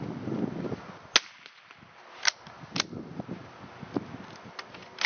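A single shot from a Norinco NS522 bolt-action .22 rifle firing Aguila Sniper Subsonic 60-grain ammunition: one short, sharp crack about one and a half seconds in, with no supersonic bullet crack. Several smaller metallic clicks follow as the bolt is worked, the last ones in a quick cluster near the end.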